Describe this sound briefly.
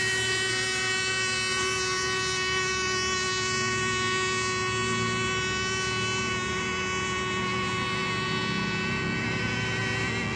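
Radio-controlled racing boat engine running at high, steady revs, a buzzing engine note that holds nearly the same pitch throughout.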